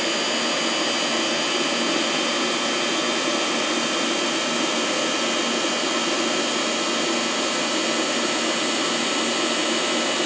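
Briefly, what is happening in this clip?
Air-bearing sphere grinder running: the grinding-wheel spindle and the air-bearing workpiece spindle turn at high speed with a steady high-pitched whine and hiss while the wheel grinds a small sphere.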